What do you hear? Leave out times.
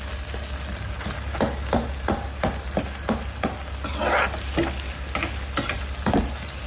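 Chopped tomatoes, onions and chillies sizzling in oil in a pan, with a metal spatula clicking and scraping against the pan as they are stirred.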